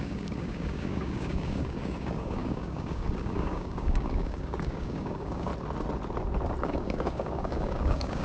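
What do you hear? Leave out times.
Wind buffeting the microphone.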